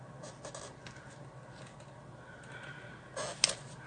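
Cardstock being handled and pressed flat by hand on a craft mat: faint paper rustling, with a brief, sharper rustle and tap about three and a half seconds in as the glued white insert is set onto the black card base.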